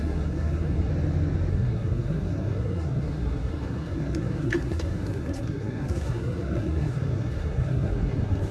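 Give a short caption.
A car driving along a town street: steady engine and road rumble, heard from inside the car.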